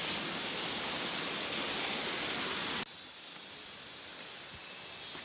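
Steady rushing noise of stream water. After an edit cut about three seconds in, it gives way to quieter forest ambience with a steady high-pitched whine and a few faint ticks.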